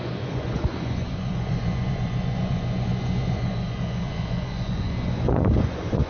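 Goodman GSX14 air-conditioner condensing unit running after start-up, its compressor and condenser fan giving a steady hum. Near the end, gusts of air from the fan buffet the microphone with loud rumbling bursts.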